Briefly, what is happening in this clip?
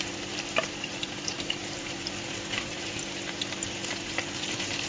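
Egg-coated cauliflower pieces sizzling and crackling in hot oil in a frying pan, with scattered taps and scrapes of a wooden spatula as they are turned and lifted out. A steady low hum runs underneath.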